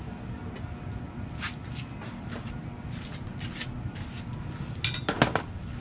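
Scattered metallic clicks and taps, with a quick cluster of bright clinks a little over four and a half seconds in, over a steady low hum.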